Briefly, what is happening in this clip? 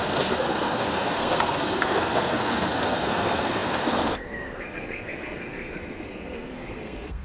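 A run of loud, repeated bird calls, harsh notes that rise and fall, which cut off abruptly.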